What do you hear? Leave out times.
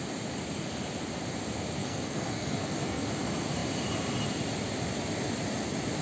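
Steady rush of floodwater pouring over a stepped dam spillway and weir, its surplus gates open.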